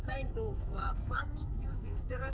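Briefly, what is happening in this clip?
Car driving on a rough dirt road, heard from inside the cabin: a steady low rumble of engine and tyres on the unpaved surface.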